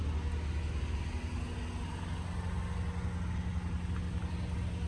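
A vehicle engine running steadily with a deep, even rumble.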